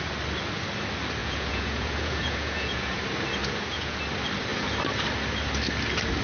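A small stainless-steel cup pressed and twisted through a thin raw potato slice on a wooden cutting board, with one sharp click about five seconds in and a few faint clicks after, over a steady low background rumble.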